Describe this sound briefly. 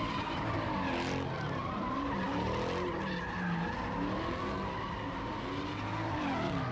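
Cars doing donuts and burnouts: the tyres squeal without a break while the engines rev up and down over and over.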